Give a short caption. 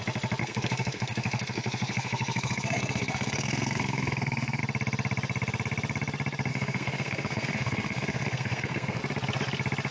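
Small motorcycle engine running under way.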